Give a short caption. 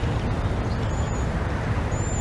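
Steady low outdoor background noise, with faint, short, high bird chirps a few times.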